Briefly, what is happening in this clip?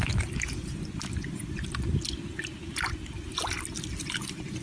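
Hands splashing and squelching through shallow muddy water and weeds, with many small splashes and drips.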